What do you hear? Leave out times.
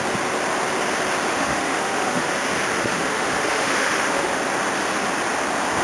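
Steady rushing outdoor noise from a high rooftop: wind across the microphone mixed with the wash of distant road traffic below.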